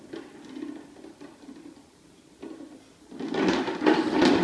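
Hard plastic wheels of a child's balance bike rolling over a tile floor: a few faint knocks, then from about three and a half seconds in a loud, rough rattling rumble as the bike rolls close.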